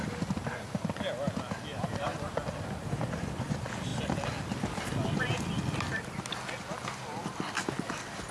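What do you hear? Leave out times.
Hoofbeats of a horse galloping across grass turf, an irregular run of dull thuds and clicks.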